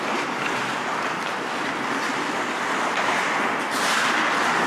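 Hockey skates carving and scraping on rink ice: a steady hiss with a few faint clicks, and a louder, brighter scrape about four seconds in.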